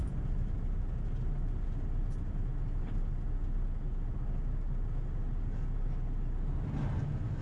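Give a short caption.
Delivery truck engine running steadily with a constant low drone.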